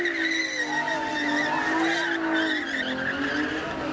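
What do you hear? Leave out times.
Cars spinning donuts: the engines rev up and down again and again while the rear tyres squeal against the asphalt without a break.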